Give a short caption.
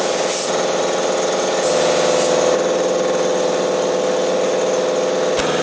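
Sanborn 20-gallon oil-lubricated air compressor running steadily as it pumps up its tank.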